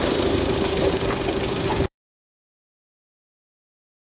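Outboard motor of a small fishing boat running at low speed, a steady hum with a faint constant tone, cutting off suddenly about halfway through.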